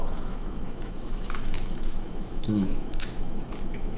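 Biting into and chewing a soft tortilla wrap, with small scattered clicks and crinkles, then an appreciative hummed "mmm" near the end.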